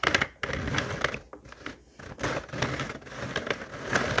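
Sentro plastic circular knitting machine being hand-cranked: its plastic needles click and clatter in a dense rattle, with a short lull near the middle.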